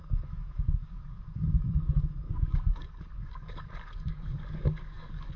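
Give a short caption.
Wind rumbling on the microphone over sea water lapping and splashing around a paddleboard, with a swimmer kicking alongside.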